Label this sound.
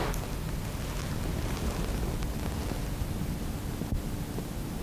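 room tone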